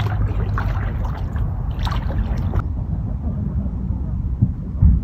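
A stand-up paddleboard paddle dipping and pulling through calm lake water: a few soft splashes and drips in the first half, then quieter, over a low steady rumble, with a soft low thump near the end.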